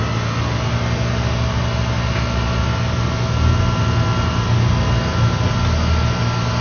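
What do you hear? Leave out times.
Transit bus heard from inside the cabin while driving.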